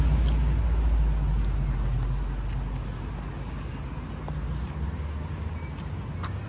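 Low rumble of a motor vehicle in street traffic, loudest at first and fading away, with a few faint light clicks.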